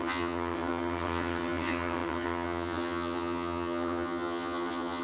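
Induction cooktop running with a steady hum from its cooling fan while eggs are cracked into a hot frying pan. A few sharp taps of shell come early, then small crackling pops from about halfway through as the eggs fry in the oil.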